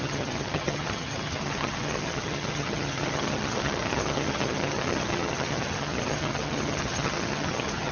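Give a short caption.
Heavy typhoon rain pouring down steadily.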